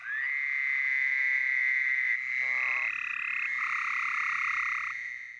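A chorus of frogs calling: several long, steady trills overlapping one another, which fade out shortly before the end.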